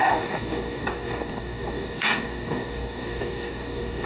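Plastic spoon knocking and scraping against a frying pan as shrimp are stirred, a few scattered clicks with one sharp knock about two seconds in.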